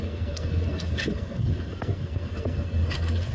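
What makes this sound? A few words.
wiring harness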